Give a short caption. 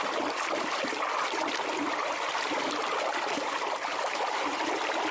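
Steady trickling and rushing of flowing water, with scattered splashes and drips as wet clothes are wrung out by hand.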